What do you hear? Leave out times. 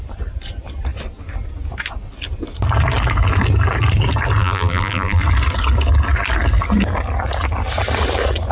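Close-miked hot-pot eating sounds.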